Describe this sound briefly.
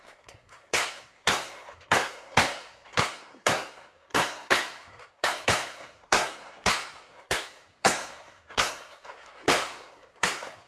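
Swords striking shields in kalaripayattu sword-and-shield sparring.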